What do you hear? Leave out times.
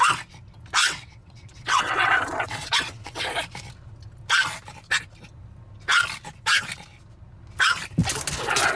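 Small dog barking in about a dozen short, sharp, irregular barks, excited at a squirrel outside the car, over a steady low rumble inside the car.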